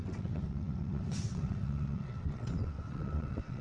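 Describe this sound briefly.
Streetcar standing at a stop with its doors open, giving a steady low electric hum with a faint high whine.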